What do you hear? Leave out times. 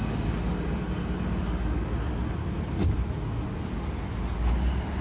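Street traffic.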